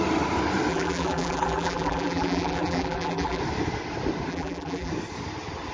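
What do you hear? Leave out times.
A train running past, a continuous mechanical running sound with steady tones.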